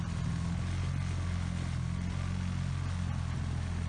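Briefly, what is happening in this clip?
Small boat's outboard motor running steadily under way.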